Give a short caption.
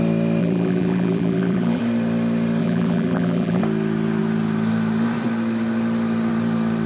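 CPAP mask making a steady droning hum over a hiss of air.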